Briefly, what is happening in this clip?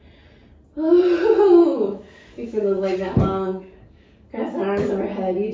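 A woman's wordless voiced sounds, four drawn-out phrases that glide up and down in pitch, as she ends a set of pelvic tilts and lowers to the mat.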